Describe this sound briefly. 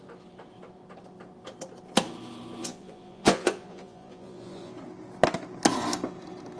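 Frigidaire side-by-side refrigerator's cube/crush ice solenoid and plunger arm cycling: sharp, irregularly spaced clicks and clacks, several in quick pairs, over a steady low hum.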